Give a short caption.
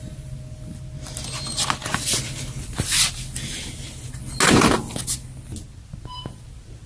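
Handling of small cardboard toothpaste boxes and a wire shopping cart: scattered faint rustles and light knocks.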